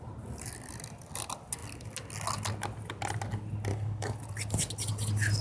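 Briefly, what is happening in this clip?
Dry twigs and leaves rustling and crackling as kittens clamber through shrub branches close to the microphone.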